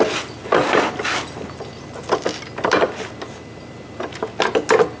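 Irregular metal knocks, clacks and scrapes as a motorcycle's kickstand and foot-peg bracket is wiggled and bumped past the engine and brake lever. The sharpest clacks come about three seconds in and again near the end.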